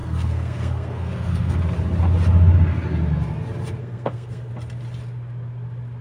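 Plastic wrapping and a cardboard box rustling as gifts are unpacked by hand. Under it a low rumble swells to its loudest about two and a half seconds in and fades out soon after. A single sharp click comes about four seconds in.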